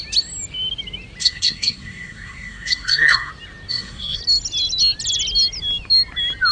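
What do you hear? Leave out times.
Several songbirds singing at once: overlapping short chirps, whistled phrases and quick trills.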